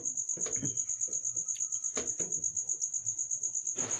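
A cricket chirping in a rapid, even pulse, steady throughout. Under it come a few soft knocks of kitchen utensils and a short hiss near the end as syrup is spooned over the apple murabba on the plate.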